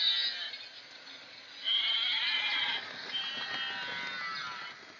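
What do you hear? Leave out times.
Recorded farm-animal calls, goats and sheep bleating and cattle mooing, played by the sound units in model railway livestock wagons.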